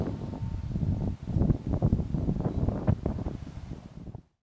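Wind buffeting the microphone outdoors, a gusty low rumble that rises and falls, then cuts off suddenly about four seconds in.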